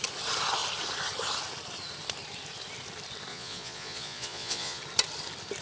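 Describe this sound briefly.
Chicken curry bubbling and simmering in a large kadai.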